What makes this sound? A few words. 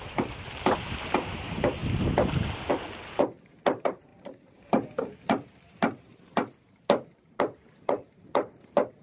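hammer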